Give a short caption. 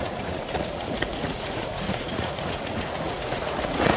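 Lego 12V train running on its track, heard from on board: a steady rattling whir with many small clicks from the wheels and track.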